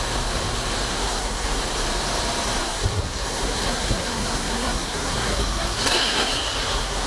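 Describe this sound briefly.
Loud, steady industrial background noise of a large factory hall: a low rumble under an even hiss, with no distinct events.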